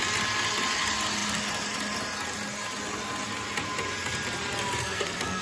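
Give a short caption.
Bachmann HO-scale model train running steadily around an oval of track: a constant whir from the locomotive's electric motor and gearing, with light clicking from the wheels on the rails.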